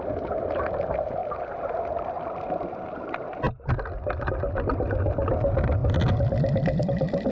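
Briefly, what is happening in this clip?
Boat engine and propeller noise heard underwater through a GoPro's housing.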